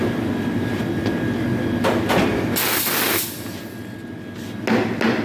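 Espresso machine giving a short hissing burst, about half a second long, around two and a half seconds in. Near the end come three sharp knocks.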